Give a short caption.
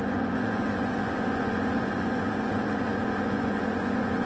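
Doosan 500LC-V excavator's diesel engine running steadily at close range.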